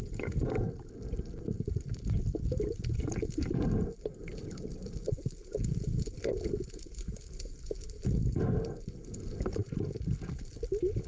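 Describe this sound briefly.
Water rushing and sloshing, heard muffled as if underwater, in irregular swells, with faint scattered crackles.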